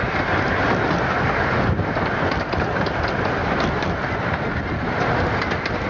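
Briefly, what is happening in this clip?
15-inch gauge steam locomotive running along the track, heard from the footplate: a steady running noise with scattered clicks from the wheels on the rails.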